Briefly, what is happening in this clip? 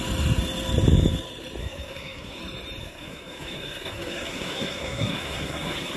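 Battery-powered ride-on toy car (a Nissan GT-R replica) driving along rough asphalt, its electric drive motors giving a steady whine over tyre noise and road traffic.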